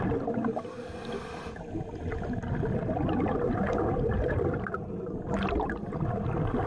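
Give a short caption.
Underwater sound of a diver breathing.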